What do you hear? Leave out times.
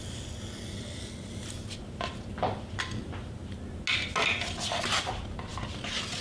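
Cardstock pieces being handled on a cutting mat: scattered sharp taps and short scratchy rustles as the paper is lifted, slid and pressed down, with a pen-like tool worked along the edges.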